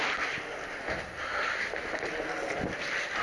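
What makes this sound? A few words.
waterfall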